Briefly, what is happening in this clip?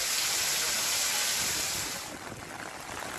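Heavy rain pouring down, a dense hiss of falling water.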